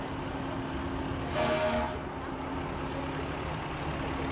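Fire engine running as it drives slowly past, with one short blast of its horn about one and a half seconds in.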